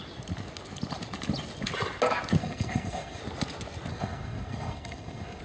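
Hoofbeats of a showjumping mare cantering on a sand arena: soft, irregular thuds, with one sharp, loud bang about two seconds in.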